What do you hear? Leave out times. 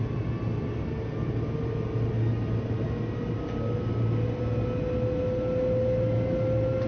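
Hankyu 7000 series electric train running, heard from inside the passenger car: a steady low rumble of wheels on track with the traction motors' whine rising slowly in pitch as the train picks up speed.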